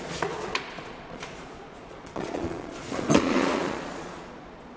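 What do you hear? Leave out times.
Packing paper and cardboard rustling and crinkling as a shipping box is unpacked by hand.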